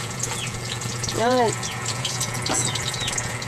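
Steady sizzle and hiss of hot dogs frying in a wok on a portable butane gas stove, with small ticks and pops throughout.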